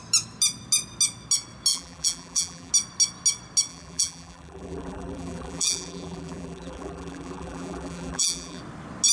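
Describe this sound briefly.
Grey-headed lapwing giving loud, sharp, high alarm calls.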